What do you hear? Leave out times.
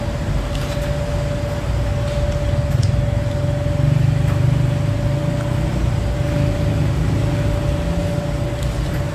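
Steady low rumble of street traffic with a constant hum held on one pitch, and a few faint light clicks.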